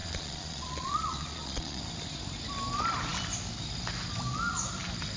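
An animal calling repeatedly: a short note that holds, rises briefly and then drops, about every two seconds, three times. Faint high chirps and a low rumble lie underneath.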